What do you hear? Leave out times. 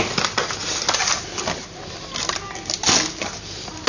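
Cardboard and paperboard rustling and scraping.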